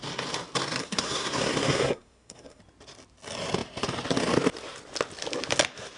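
Scissors slitting the packing tape along a cardboard box's seam, the tape tearing and crackling, in two stretches with a short pause about one and a half seconds in. A sharp click near the end.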